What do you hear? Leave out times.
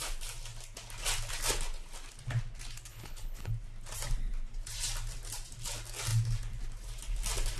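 Hockey card packs being torn open and the cards handled: irregular bursts of wrapper tearing and crinkling and cards rustling, over a low steady hum.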